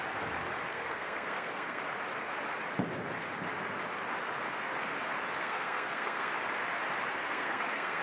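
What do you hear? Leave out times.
Large theatre audience applauding, dense and steady.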